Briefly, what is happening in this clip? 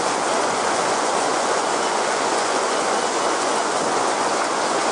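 Steady rushing of flowing river water.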